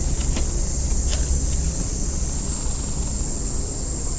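Outdoor ambience: a steady low rumble with a steady high-pitched hiss over it, and a few faint light clicks in the first couple of seconds.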